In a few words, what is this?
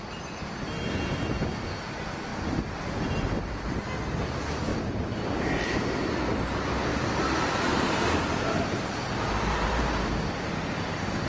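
traffic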